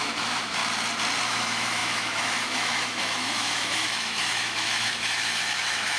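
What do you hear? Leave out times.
A Case 1690 farm tractor's diesel engine runs hard and steadily under heavy load while it pulls a weight-transfer sled.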